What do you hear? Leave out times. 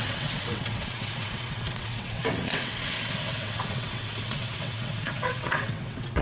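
Bone-in ribeye steak sizzling as it sears on a hot kamado grill grate over charcoal, with a few sharp clicks.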